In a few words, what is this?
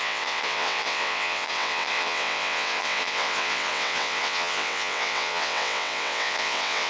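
passenger train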